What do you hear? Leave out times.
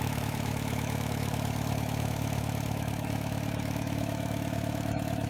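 1955 Allis-Chalmers D270 tractor's four-cylinder spark-ignition engine idling steadily.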